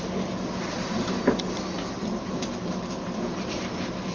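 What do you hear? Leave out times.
Steady low electrical hum of room equipment.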